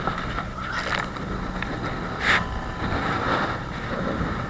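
Wind buffeting the microphone and choppy river water washing against an inflatable boat, with a sharper slap of water about two and a half seconds in.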